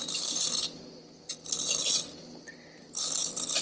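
A wooden pencil twisted in a handheld plastic pencil sharpener, the blade shaving off wood and lead in three strokes about one and a half seconds apart.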